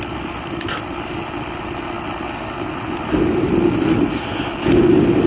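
Breath blown in bursts into the air hole of a Ghillie Kettle's fire base, the fire drawing up the chimney with a deep roaring noise. The louder blows come in the second half. A couple of sharp crackles come from the burning sticks. The roaring is the sign that the fire has caught and the flame is going well.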